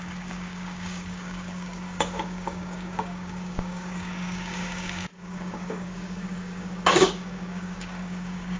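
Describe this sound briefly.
Chicken sizzling in sauce in a nonstick frying pan while a spatula clatters and scrapes against the pan, over a steady low hum.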